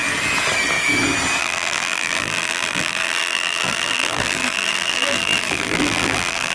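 Black+Decker electric hand mixer running steadily with a high whine, its beaters working through a thick flour dough.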